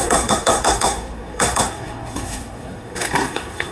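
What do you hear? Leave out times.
A spoon knocking against a glass mixing bowl while stirring: a quick run of about nine sharp clicks, two more a moment later.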